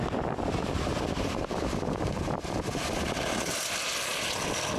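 Porsche Panamera driving past close by, its engine running with tyre noise, over heavy wind rumble on the microphone. About three and a half seconds in the rumble drops away and a brighter hiss takes over as the car goes by.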